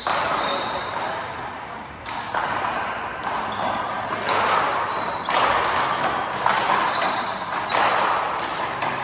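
Handball rally: a rubber handball smacks against the front wall and floor every second or two, each hit echoing through the hall, with short sneaker squeaks on the court floor.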